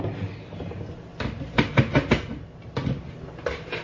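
A string of sharp knocks and clinks, thickest between one and two and a half seconds in, as kitchen items such as a glass cup and blender jar are handled and set down on a counter.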